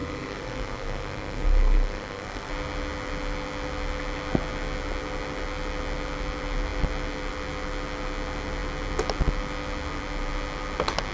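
Steady electrical mains hum and hiss on the recording, with a few faint clicks scattered through it.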